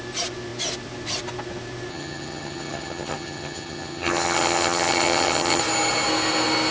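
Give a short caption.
Five short scraping strokes on wood.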